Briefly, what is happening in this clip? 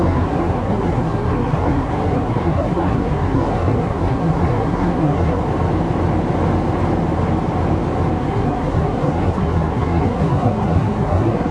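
Ship's engine and machinery droning steadily, a dense low hum with several steady tones.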